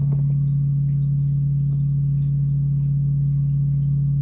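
A steady low electrical or motor hum, unchanging throughout, with a few faint light clicks from eggs and the light being handled.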